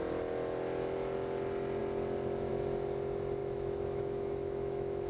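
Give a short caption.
Stock car's V8 engine heard from inside the cockpit at speed.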